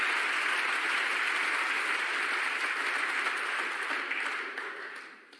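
Audience applauding a shot: steady clapping that fades away about four and a half seconds in.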